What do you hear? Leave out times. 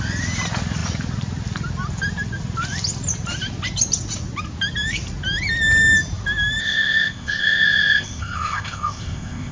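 Baby macaque crying.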